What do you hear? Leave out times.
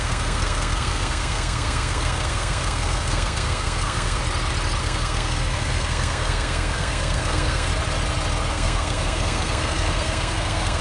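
A 1971 Ford 200 inline-six with a Weber 38/38 carburettor and a Clifford six-into-one header, idling steadily.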